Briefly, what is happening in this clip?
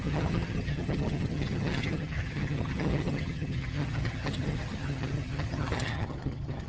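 Mountain bike being ridden over a dirt and rock trail.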